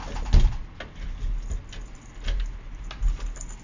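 Irregular clicks, knocks and light rattles of a Cooler Master Q300L steel-and-plastic PC case being turned over and set down on a table, with a louder thump about half a second in.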